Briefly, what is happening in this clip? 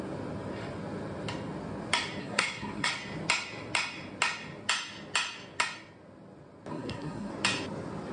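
Blacksmith's hand hammer striking red-hot coil-spring steel on an anvil, forging a knife blade.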